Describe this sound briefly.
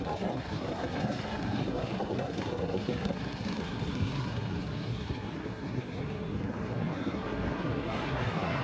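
Hoosier Hurricane wooden roller coaster train running along its track: a loud, continuous rumble and clatter of wheels on rails.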